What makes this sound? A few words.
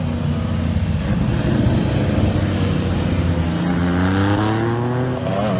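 motorcycle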